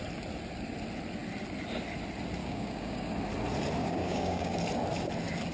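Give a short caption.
Steady low rushing noise.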